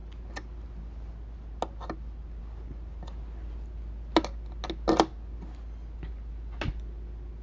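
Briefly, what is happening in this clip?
A quarter-inch jack plug being pushed and worked into the input socket of a homemade ammo-can boombox.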